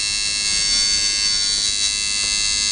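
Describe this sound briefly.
Aaron Cain autoloader coil tattoo machine with 8-layer Wesley Verity coils running at 3 volts. It gives a steady, high buzz, tuned as a packer with a medium to fairly hard hit.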